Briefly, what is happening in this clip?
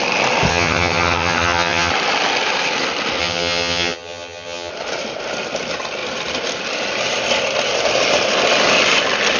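Motorized Thomas & Friends toy engines whirring and rattling along plastic track.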